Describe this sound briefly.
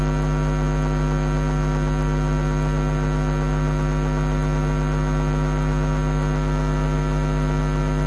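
Steady electrical mains hum with many overtones, unchanging in pitch and level.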